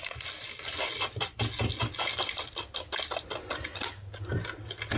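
Small metal jump rings and a clear plastic compartment storage box clicking and rattling as they are handled: a busy run of light clicks for the first three seconds or so, sparser near the end.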